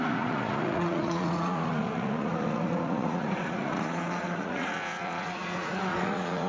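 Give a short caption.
A pack of touring-class race cars running through a corner, several engines at once, their overlapping notes rising and falling in pitch as the drivers lift and accelerate.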